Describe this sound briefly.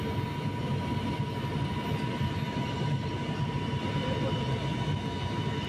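Steady engine and airflow noise inside the passenger cabin of a high-wing turboprop airliner on final approach and landing roll. A constant high whine sits over a low hum.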